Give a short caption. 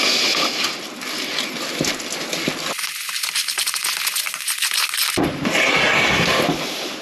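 Wooden spoon stirring sticky sourdough dough of flour, water and starter in a plastic bowl: irregular scraping and wet, sticky squishing.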